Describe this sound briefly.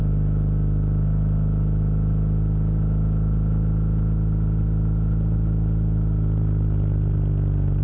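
Motorcycle engine running under way, its pitch shifting slowly with speed.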